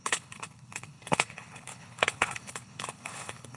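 Open wood fire crackling, with irregular sharp pops about a second apart.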